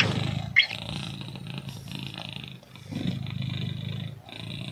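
Domestic cat purring, a low pulsing hum that swells and fades in long cycles of about one and a half seconds with each breath. A brief sharp sound cuts in about a second in.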